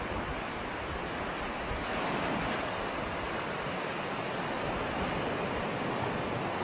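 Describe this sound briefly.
Ocean surf breaking on a beach: a steady rush of water that swells and ebbs as waves break and wash up the sand.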